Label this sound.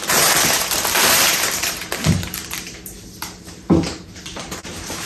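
water tap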